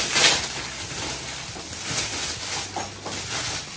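Gift packaging rustling and crinkling as it is handled and opened, in irregular soft bursts, the strongest right at the start.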